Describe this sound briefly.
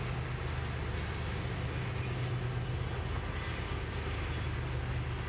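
Long freight train of tank cars rolling past at a distance: a steady rumble and hiss of wheels on rail, with a low steady drone underneath.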